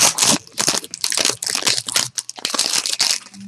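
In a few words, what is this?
foil wrapper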